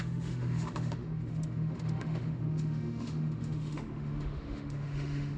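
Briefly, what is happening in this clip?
Steady drone of a boat engine running, its pitch wavering slightly.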